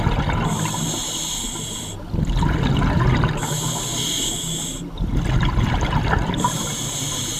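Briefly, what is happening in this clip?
Scuba diver breathing through a regulator, heard underwater.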